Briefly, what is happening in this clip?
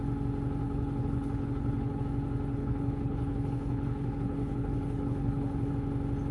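Alexander Dennis Enviro 200 bus's diesel engine idling with the bus standing still, heard from inside the passenger cabin as a steady, even hum with a fast low throb.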